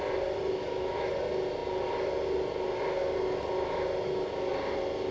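Steady electric hum and whir from running arthroscopy equipment, holding several even tones without change.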